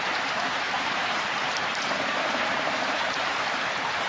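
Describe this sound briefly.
Steady rain falling in a forest: an even hiss of rainfall with scattered single drops ticking.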